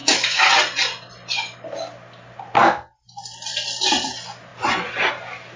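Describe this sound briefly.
Hands handling trading-card packs and boxes: plastic wrappers crinkling in short bursts, broken by sharp clacks as things are set down on the table.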